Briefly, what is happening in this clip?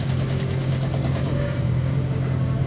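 JCB 3DX backhoe loader's diesel engine running steadily under load as the backhoe digs and swings.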